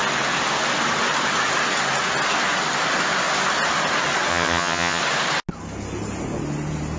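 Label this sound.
rain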